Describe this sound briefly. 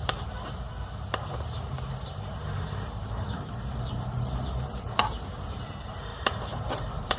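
Two knitting needles clicking against each other now and then as stitches are knitted, a handful of sharp irregular clicks over a low steady rumble.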